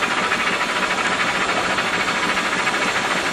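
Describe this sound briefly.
Steady hiss and running noise of the 1859 steam yacht Gondola under way, with a faint steady whine and a few sharp clicks.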